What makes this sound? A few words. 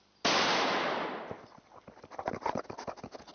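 gunshot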